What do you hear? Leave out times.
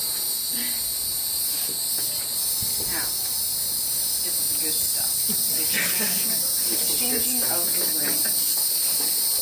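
Steady, high-pitched chorus of insects.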